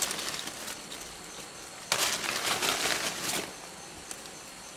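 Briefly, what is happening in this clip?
Insects droning steadily in a high, pulsing chorus.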